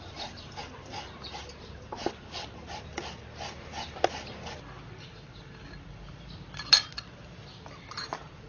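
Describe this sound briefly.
Papaya being shredded with a hand shredder into a steel bowl.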